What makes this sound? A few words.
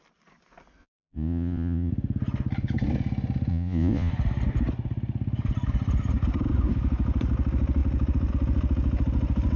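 motorcycle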